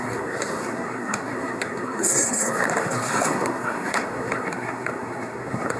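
Dog licking and eating from a disposable food container: scattered small wet clicks and smacks of tongue and muzzle against the container, with a few slightly louder ones about two, three and three and a half seconds in.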